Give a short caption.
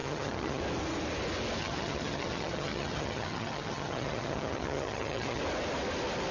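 Freight train's covered hopper cars rolling past close by: a loud, steady rumble of steel wheels on rail.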